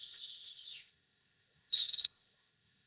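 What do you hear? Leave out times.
Female canary calling for a male.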